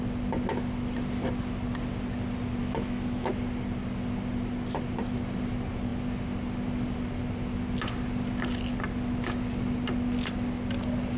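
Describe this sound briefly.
Small glass bowls set down one after another on a table, giving light irregular clinks and taps, over a steady low hum.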